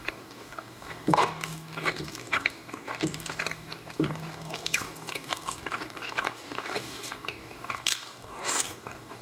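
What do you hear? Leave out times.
Close-miked chewing and wet mouth sounds of a man eating creamy fettuccine alfredo, with many small smacks and clicks and a few brief low hums.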